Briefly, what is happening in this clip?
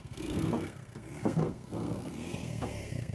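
Honda TLR trials motorcycle's single-cylinder four-stroke engine running at low revs with repeated throttle blips as it is ridden along an aluminum jon boat, with a few sharp knocks and clatters from the tyres and frame on the aluminum hull.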